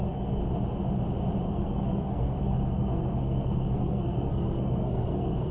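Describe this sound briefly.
Steady room tone: a constant low hum with a soft hiss, unchanging throughout.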